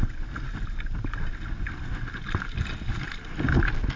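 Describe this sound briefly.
Water slapping and lapping against the hull of a plastic Hobie kayak, with wind gusting on the microphone in uneven surges and scattered small clicks and knocks from gear on the boat.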